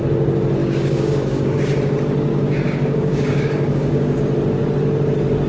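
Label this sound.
machine hum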